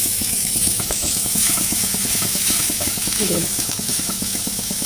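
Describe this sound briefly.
Onions, green chillies and curry leaves sizzling in hot oil in a pan, stirred and scraped with a spatula: a steady frying hiss with many small scraping ticks, as the tempering with Kashmiri chilli powder is sautéed.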